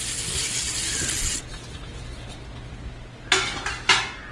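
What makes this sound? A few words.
kitchen sink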